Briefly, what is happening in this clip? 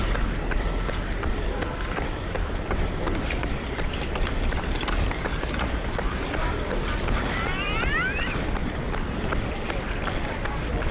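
Outdoor street ambience: indistinct chatter from a crowd of onlookers and a steady patter of steps on asphalt, with a low wind rumble on the microphone.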